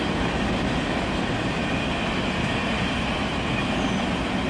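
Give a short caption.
An Indian Railways electric locomotive approaches and passes at speed.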